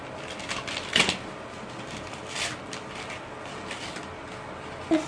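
Clear plastic packaging bag crinkling and rustling as it is pulled open by hand, with a louder crinkle about a second in.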